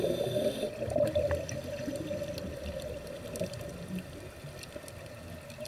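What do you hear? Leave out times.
Snuba diver breathing through a regulator underwater.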